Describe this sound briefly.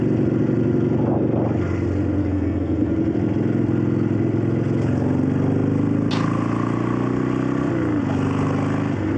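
A 1965 Harley-Davidson XLCH Sportster's 900 Ironhead V-twin running on the road.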